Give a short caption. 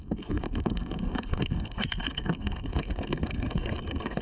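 Rubbing and rustling from a 360° camera strapped to a Yorkshire terrier's back as she walks and sniffs on a leash: fur, harness and leash moving against the camera.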